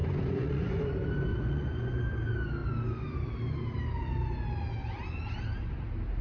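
Emergency vehicle siren wailing: a slow rise, a long slow fall in pitch, then a quick sweep up about five seconds in, over steady city traffic rumble.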